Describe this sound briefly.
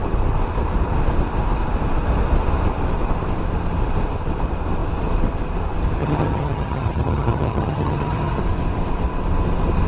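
Heavy wind rush on the microphone of a Suzuki Burgman 650 maxi-scooter at highway speed, with the engine droning underneath.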